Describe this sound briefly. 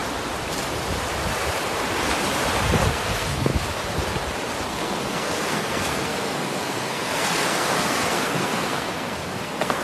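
Ocean surf breaking on a beach.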